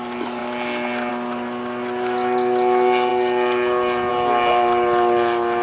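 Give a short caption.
The 3W 85 gasoline engine of a large radio-controlled Spitfire model, turning a three-blade propeller, drones in flight.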